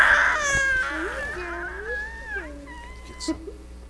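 A baby crying loudly at the start, the cry trailing off within the first second into softer whimpers that rise and fall in pitch.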